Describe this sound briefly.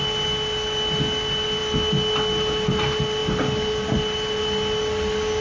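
Bee vacuum running steadily, drawing honey bees off exposed comb through its hose.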